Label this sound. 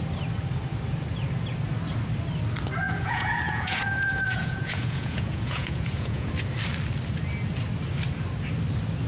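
rooster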